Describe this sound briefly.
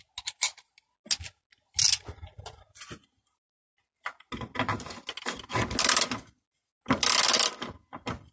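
Ratchet wrench with a 12 mm socket tightening a bolt against sheet metal: irregular bursts of ratchet clicking and small metal knocks.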